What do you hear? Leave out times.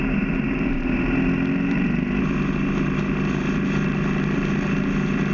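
BMW R 1200 GS boxer-twin engine running steadily at motorway speed, heard from the bike itself.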